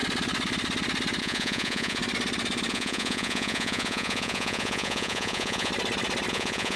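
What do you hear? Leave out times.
Antique Bumsted & Chandler high-speed steam engine running steadily on steam and driving a Johnson & Phillips dynamo, with a rapid, even mechanical beat at a constant level.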